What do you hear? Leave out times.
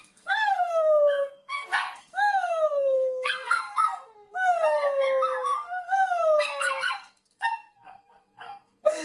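Six-month-old puppy howling: about five drawn-out howls, each sliding down in pitch.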